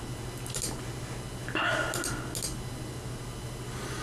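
A few faint, sharp computer clicks scattered through, over a low steady hum.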